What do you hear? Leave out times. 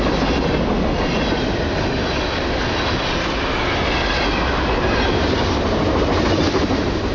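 Freight cars of a manifest train rolling past close by: a steady rumble of steel wheels on the rails with repeated clickety-clack as the wheels cross the rail joints.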